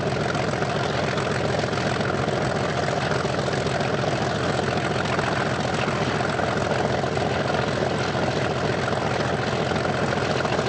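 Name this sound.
diesel locomotive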